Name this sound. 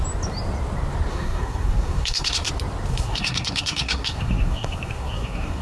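bird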